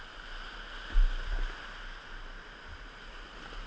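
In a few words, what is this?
river rapids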